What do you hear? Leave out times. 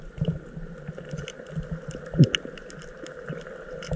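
Underwater sound picked up by a submerged camera: a steady crackle of scattered sharp clicks over a low hum.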